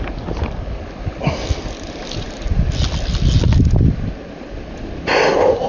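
Fly reel's ratchet clicking faintly as a hooked salmon pulls against the line. Wind buffets the microphone with a low rumble that swells about three to four seconds in.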